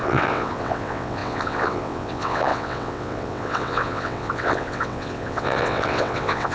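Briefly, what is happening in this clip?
A hooked trout thrashing in shallow water at the bank: scattered small splashes and sloshes.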